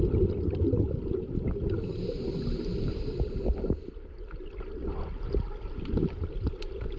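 Underwater sound picked up by a diver's camera: a steady low rumble and gurgle of water with scattered small clicks. About two seconds in, a scuba regulator hisses for about two seconds on the diver's inhale.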